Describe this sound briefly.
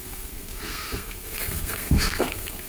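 Handling noise on a handheld camera's microphone.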